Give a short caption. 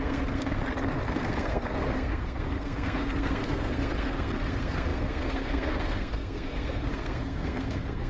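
Mountain bike riding over a dirt trail: wind buffeting the microphone over a low rolling rumble, with a steady hum through the first two-thirds and scattered knocks and rattles from bumps.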